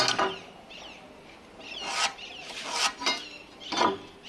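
A few knocks of a wooden door-frame rail being handled near the start, then several short scratchy pencil strokes marking lines on the wood against a steel try square.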